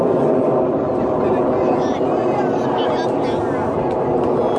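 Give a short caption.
Jet noise from a four-jet military formation flying overhead, a steady sound that swells and eases, mixed with crowd voices throughout.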